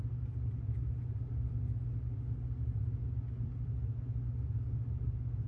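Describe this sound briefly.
Steady low hum of background noise, even and unchanging, with no distinct events.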